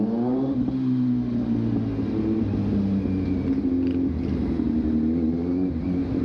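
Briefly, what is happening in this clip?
Kawasaki Z900 SE inline-four running through an aftermarket dual-pipe exhaust with the airbox snorkel and catalytic converter removed, heard from the rider's seat. The revs climb and fall several times as the bike accelerates and changes gear, settle into a steadier cruise.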